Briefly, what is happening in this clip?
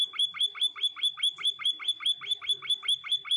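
White-headed munia (emprit kaji) singing in two long bouts of a fast, rapidly repeated trill. Each bout opens with a few short whistled notes.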